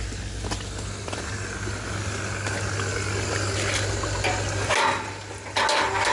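Small electric water pump motor humming steadily while it pumps water to flush out a tank. A metal gate clanks a few times a little past halfway as it is opened.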